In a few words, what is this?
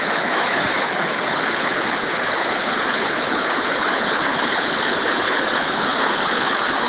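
river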